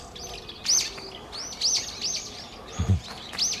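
Small songbirds chirping in the trees: short, high, arched calls repeated in quick runs of two or three.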